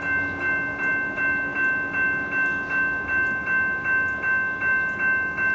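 Railroad crossing signal's electric bell ringing in rapid, even strokes, about three a second, while the crossing gate rises, then cutting off at the end as the gate reaches vertical. The bell should not ring on the gate's rise; the owner puts it down to missing wiring from the XR relay to the gate's bell contact.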